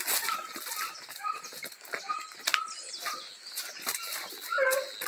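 Dogs yelping in short, repeated calls, over a steady rustle of grass and brush.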